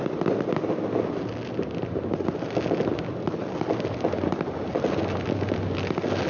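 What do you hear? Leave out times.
Fireworks display: a dense, continuous string of sharp bangs and crackling pops from aerial shells over a steady din.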